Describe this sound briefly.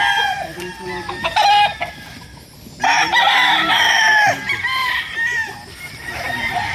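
Many gamefowl roosters crowing, one crow after another and overlapping, with no break between them.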